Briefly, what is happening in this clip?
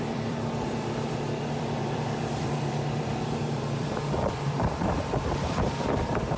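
Motorboat engine running steadily under way, with wind buffeting the microphone and water rushing past the hull.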